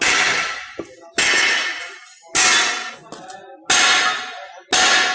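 Hammer blows on a screwdriver set against the hub of a loader's ZF transmission torque converter, working a washer loose; each blow is a sharp metal clang that rings on in the steel converter. Five evenly spaced blows about a second apart, then two quicker, lighter hits near the end.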